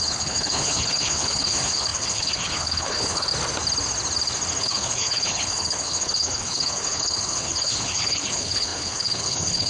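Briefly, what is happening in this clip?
An outdoor insect chorus: crickets chirping in a steady, regular rhythm over a continuous high-pitched trill.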